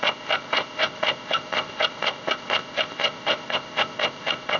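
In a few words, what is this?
clock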